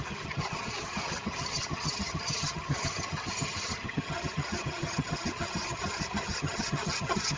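Vintage Rockwell Delta wood lathe running steadily with a spindle turning, with an intermittent hiss as the spinning wood is worked by hand. A short louder sound comes right at the end.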